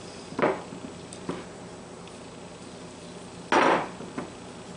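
A glass mixing bowl knocking on the counter as chicken thighs are turned in flour by hand. There is a sharp knock just over half a second in, a faint one after it, and the loudest knock near four seconds in.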